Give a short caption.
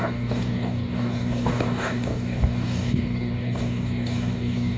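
A dog chewing and mouthing a plush toy, with faint scattered small clicks and scratchy sounds over a steady low hum.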